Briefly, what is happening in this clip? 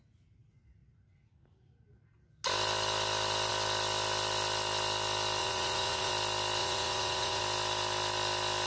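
Ingco CACLI2001 20 V cordless tyre inflator running steadily at one pitch while pumping up a motorcycle tyre.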